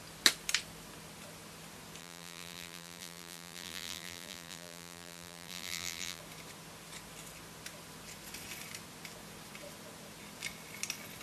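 Two sharp clicks near the start, then the felt tip of a flux pen scratching lightly in short strokes along a row of solder joints on a circuit board.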